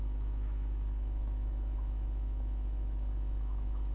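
Three faint computer mouse button clicks, spaced irregularly, over a steady low electrical hum.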